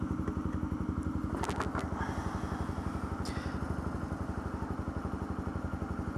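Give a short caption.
Honda CB300's single-cylinder engine idling steadily in slow traffic.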